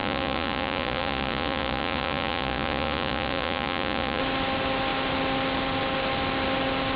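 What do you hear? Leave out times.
Steady electrical hiss with a constant hum of several fixed tones, unchanging throughout: noise on the audio channel of an analog FPV video link rather than the quadcopter's motors.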